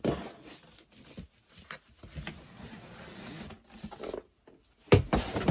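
A large rigid cardboard gift box being handled, with soft knocks and scuffs, then a few louder thumps as its lid is lifted off about five seconds in. Tissue paper inside starts to crinkle near the end.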